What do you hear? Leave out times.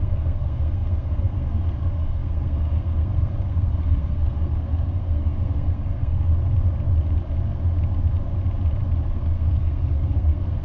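Lancia Delta HF turbo's turbocharged four-cylinder engine and road noise heard from inside the cabin while cruising at a steady speed: a steady low drone.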